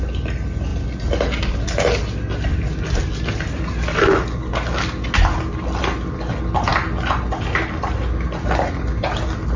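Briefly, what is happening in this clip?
A pit bull-type dog chewing raw chicken.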